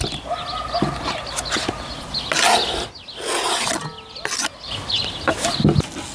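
Kitchen knife scraping diced raw chicken off a wooden cutting board into a metal pan, with scattered soft knocks and rubs. There is a loud scrape a little under halfway through and a sharp knock of wood on the table near the end as the board is set down.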